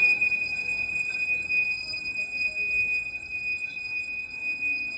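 Train wheels squealing as the locomotive-hauled train pulls slowly away: one steady, high-pitched squeal.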